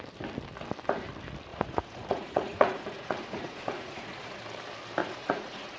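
Wooden spatula stirring chicken and tomato masala in a steel pot, with irregular knocks and scrapes against the pot over a steady sizzle of frying in oil. The masala is being fried down until the oil separates.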